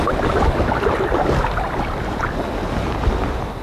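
Steady rushing of river water flowing past wading legs.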